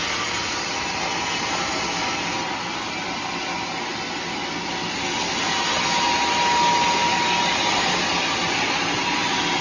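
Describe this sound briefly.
Sawmill band saw cutting lengthwise through a large teak log: a steady, noisy whir of blade, wood and machinery.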